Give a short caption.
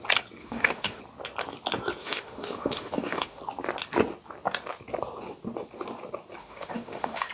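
Close-up eating sounds of people chewing momos and pani puri: wet smacking and biting with some crunching, a dense, irregular run of mouth clicks.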